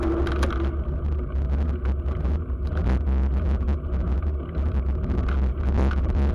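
Steady low rumble of wind buffeting and road noise on a bicycle-mounted camera's microphone while riding on asphalt. The hiss above it drops away about a second in.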